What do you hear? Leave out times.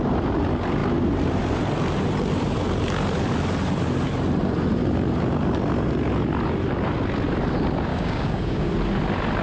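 CH-53 heavy-lift helicopter running.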